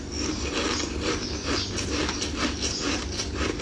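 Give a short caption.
Close-miked biting and chewing of a crunchy treat: a dense, irregular run of crackly crunches, over a steady low hum.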